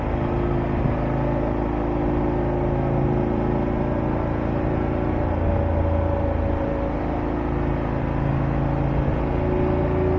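Motorcycle engine running steadily at a constant speed, with wind and road noise over it.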